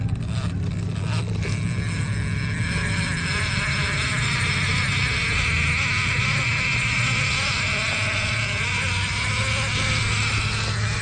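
Axial RBX10 Ryft RC rock bouncer's brushless motor and drivetrain whining as the truck crawls over rock. The high whine holds for several seconds through the middle and dies away near the end.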